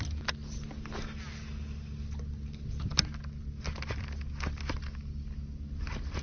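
A boat motor hums steadily, with scattered sharp clicks and knocks from handling on the boat.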